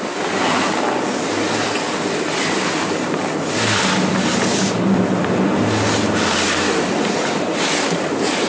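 Wind rushing in gusts, a steady noise that swells and falls about every second.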